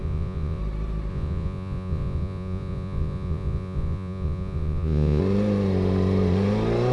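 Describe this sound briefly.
Honda CBR400RR (NC23) inline-four engine, heard through the helmet microphone.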